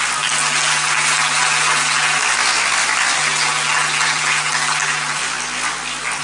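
Audience applauding: a dense patter of many hands clapping that starts at once, holds steady, then thins out and fades toward the end.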